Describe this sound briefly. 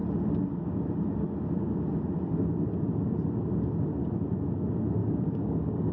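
Jet airliner cabin noise heard from a window seat over the wing: a steady rumble of engines and airflow as the Boeing 737 rolls along the ground.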